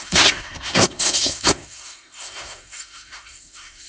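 Two loud knocks about half a second apart, then a short spell of crisp rustling and faint small clicks as fried oysters are handled and set onto the sandwich.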